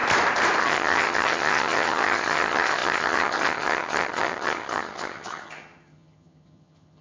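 An audience applauding, many hands clapping at once, dying away about five and a half seconds in.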